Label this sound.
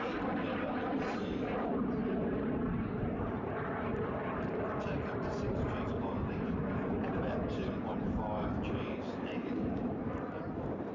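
jet aircraft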